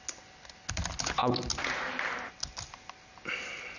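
Computer keyboard keys being typed: a few quick clicks about a second in, and another short run near the three-second mark.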